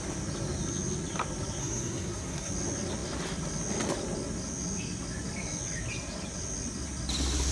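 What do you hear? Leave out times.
Insects chirping steadily in a high, rapid pulse, with a few sharp clicks on top.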